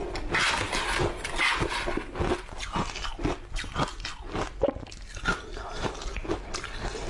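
Close-miked chewing of a big mouthful of crushed ice: a dense run of crisp crunches in the first couple of seconds, then separate, spaced crunches.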